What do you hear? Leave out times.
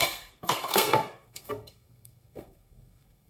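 A small metal tin box being handled and opened.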